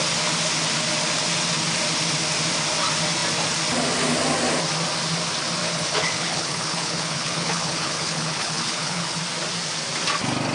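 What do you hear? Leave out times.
Steady loud roar of fish-grilling equipment, with a low hum under it and its tone shifting a few times.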